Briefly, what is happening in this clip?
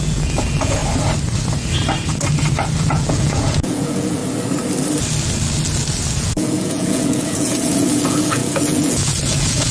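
Potato filling sizzling in a nonstick frying pan while a spatula stirs and scrapes through it, with several sharp clicks of the utensils knocking against the pan.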